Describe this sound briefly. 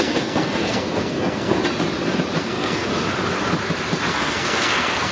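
Freight cars of a long mixed freight train rolling past: a steady rumble of steel wheels on rail, with frequent clicking as the wheels cross rail joints.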